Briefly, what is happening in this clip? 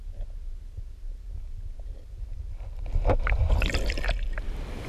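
Splashing in the shallows as a bowfin is let go by hand, over a muffled low rumble.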